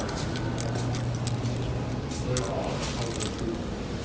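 Handling noise from a handheld phone on the move: scattered light clicks and jingles over a low steady hum that fades about halfway through.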